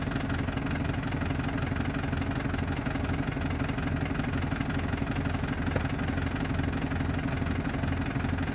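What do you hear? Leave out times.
A 1999 Iveco-Ford 75E14 lorry's four-cylinder diesel engine idling with an even throb.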